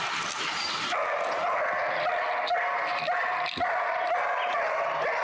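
Dogs barking, with a long, slightly wavering high note held from about one and a half seconds in to the end.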